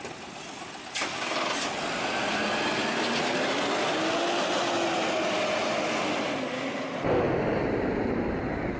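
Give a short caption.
Rubbish truck at work.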